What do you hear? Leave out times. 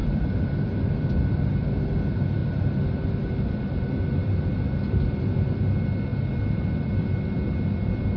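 Boeing 757-200's Pratt & Whitney PW2000-series turbofans running at low taxi power, heard from inside the cabin beside the engine: a steady low rumble with a faint steady whine.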